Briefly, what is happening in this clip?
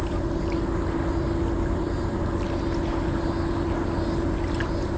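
A steady motor drone that holds one pitch, over a low rumble.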